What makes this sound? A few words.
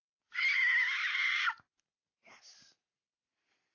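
child voice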